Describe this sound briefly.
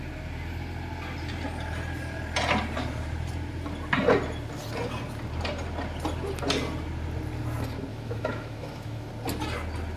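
Mini excavator's diesel engine running steadily.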